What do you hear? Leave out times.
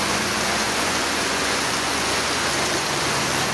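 AgustaWestland AW109 twin-turbine helicopter taxiing with its rotors turning: a steady engine and rotor hum with several held tones, under the hiss of heavy rain.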